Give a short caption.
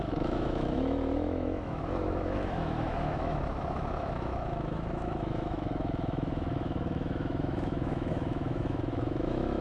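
Dual-sport motorcycle engine running under way, its pitch rising and falling with the throttle.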